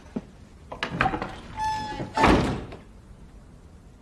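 Wooden knocks and thuds of footsteps and a door in a wooden room: a few light knocks, then one louder thump about two and a half seconds in.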